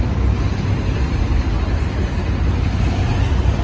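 Steady low outdoor background rumble with no meowing.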